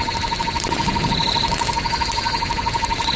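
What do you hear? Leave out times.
Wood campfire burning with irregular sharp crackles and pops.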